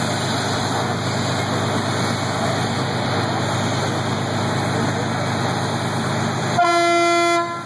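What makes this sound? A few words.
horn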